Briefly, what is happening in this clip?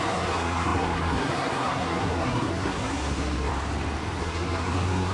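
Heavy earthmoving machine's diesel engine running steadily under load, with a constant low hum.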